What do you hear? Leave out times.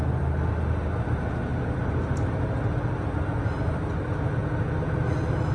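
Diesel engine of a KiHa 110 railcar droning steadily.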